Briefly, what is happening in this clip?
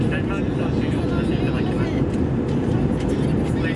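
Steady cabin noise of an Airbus A320-200 airliner on final approach, its engines and rushing air heard from a window seat over the wing, low and even throughout.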